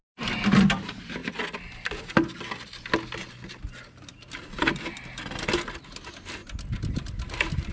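Irregular metallic clicks and taps from hand work at a tractor's diesel fuel filter, with a ring spanner and a sheet-metal drip tray being handled. A low rumble builds about six and a half seconds in.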